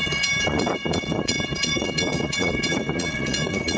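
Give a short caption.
East Penn Railroad diesel locomotive moving slowly, a steady rumble with a high-pitched ringing whine and many rapid clicks and rattles.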